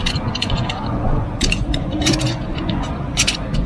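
Irregular light clicks and rattles from parts being handled by hand in an engine bay, in small clusters over several seconds.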